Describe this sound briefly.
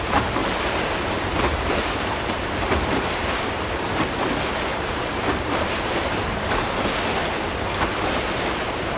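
Archimedean screw hydro turbine turning, water pouring off its flights and churning in the outflow channel below: a steady rushing of water.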